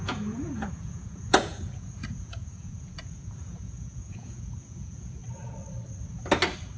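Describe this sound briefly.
Automated key-duplicating kiosk running loudly, a grinding whir with shifting squeals as it cuts a key.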